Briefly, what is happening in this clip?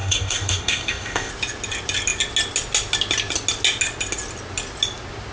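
A metal fork whisking an olive-oil and lemon vinaigrette in a bowl.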